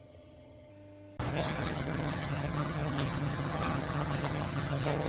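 Hydraulic system of a semi-automatic injection molding machine working under load during a test injection, purging molten plastic from the nozzle. A faint hum, then about one and a half seconds in a sudden loud, steady hiss with a low hum under it.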